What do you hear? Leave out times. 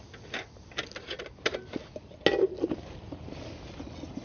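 Irregular clinks and knocks of a metal camping pot and lid being handled and packed away, mixed with rustling of gear bags and dry leaves underfoot.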